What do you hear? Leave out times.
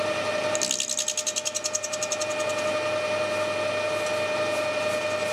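Metal lathe: light clicks and knocks as a bronze plug is clamped in the three-jaw chuck.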